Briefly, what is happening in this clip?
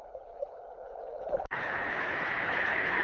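Muffled gurgling of water heard with the microphone under water.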